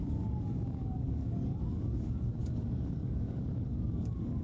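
Police car siren wailing: its pitch falls, rises again about halfway through, then falls. It is heard through the patrol car's dashcam over a steady loud rumble of engine and road noise.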